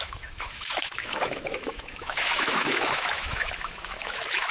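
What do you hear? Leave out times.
Water sloshing and splashing as someone moves through shallow floodwater, with irregular rustles and light knocks.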